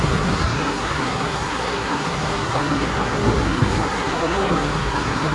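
Steady restaurant background noise: an even hiss with a low hum underneath.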